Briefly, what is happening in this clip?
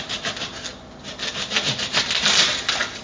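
Blunt kitchen knife sawing through the top of an onion on a plastic chopping board: a quick run of short scraping strokes.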